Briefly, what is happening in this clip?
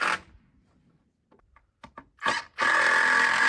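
Electric power tool running in short bursts.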